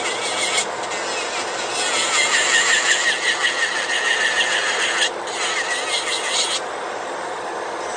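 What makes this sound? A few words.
nail drill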